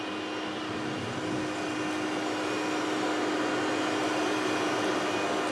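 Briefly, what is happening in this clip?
Rotary floor polishing machine running with a steady motor hum and whine.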